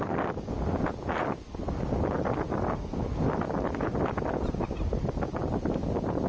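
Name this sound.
wind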